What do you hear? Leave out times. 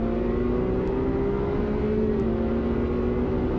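Two V12 engines, a Ferrari 812 and a Lamborghini Aventador SVJ, at full throttle from a standing start to over 320 km/h, heard together from inside the cabins. Each engine note climbs in pitch and drops at every upshift.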